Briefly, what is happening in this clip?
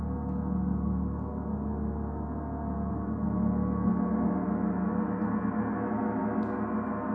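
Paiste Saturn planetary gong, tuned to D at 147.85 Hz, ringing in a sustained, dense wash of overtones that swells gently a few times.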